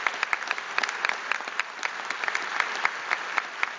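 Theatre audience applauding, with individual hand claps close by standing out sharply above the steady clapping of the crowd.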